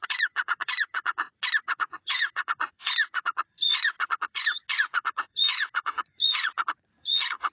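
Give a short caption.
Grey francolin (teetar) calling.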